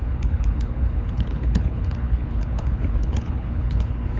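Computer keyboard being typed on in irregular runs of keystrokes, over a low steady hum, with a brief rustle near the end.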